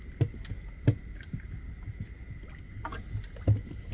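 Scattered handling knocks on a wooden boat as a plastic bucket and tackle are moved: about four soft low thumps, over a faint steady high tone.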